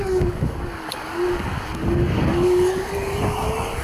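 Electric motor of a NIU KQI 2 Pro kick scooter whining, its pitch dipping and then climbing steadily as the scooter picks up speed, over wind and tyre rumble. One sharp click about a second in.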